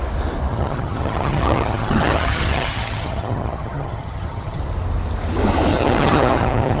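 Sea waves washing in, two swells building and fading about two and five and a half seconds in, over a steady low rumble of wind on the microphone.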